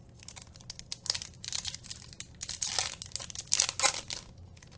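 A trading card pack's wrapper being torn open and crinkled by hand, in irregular crackling bursts that are loudest in the middle.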